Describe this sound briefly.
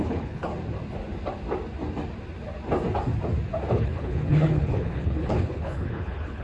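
Meitetsu local train running along the track, heard from inside the front car.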